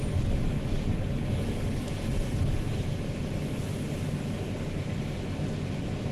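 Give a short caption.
Excavator's diesel engine running under load, its pitch and loudness rising and falling as the hydraulics work the boom and bucket to dump sand into a dump truck.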